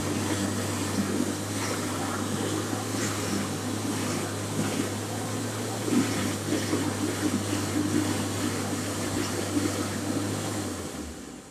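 Airstream 5000 push-button hand dryer blowing hot air with a steady motor hum, then timing out about ten and a half seconds in and winding down.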